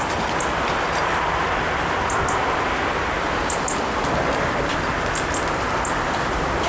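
Steady outdoor background hiss with faint, short high-pitched ticks scattered irregularly through it, several coming in quick pairs.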